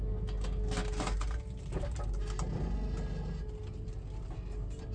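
Skid steer running with a steady whine while its homemade splitter wedge is driven down into a log like a splitting maul. The wood cracks and splinters several times in the first few seconds.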